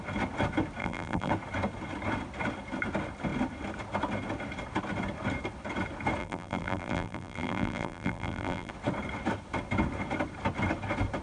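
Hotpoint WMFUG 942 front-loading washing machine drum turning during the wash on a 60° bed & bath programme, wet laundry lifting and dropping with water sloshing in a run of irregular soft thumps and splashes. The machine is heating the wash water toward 60°.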